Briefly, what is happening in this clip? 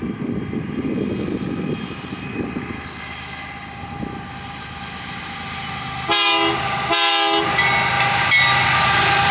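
Wind buffets the microphone while a BNSF diesel freight train approaches, its engine sound building.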